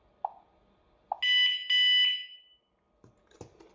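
Wireless solar-powered alarm siren giving two short, loud 'di di' beeps, the sign that it has paired successfully with the alarm panel. Two short, quieter blips come just before, as the pairing is confirmed on the panel, and plastic handling knocks follow near the end.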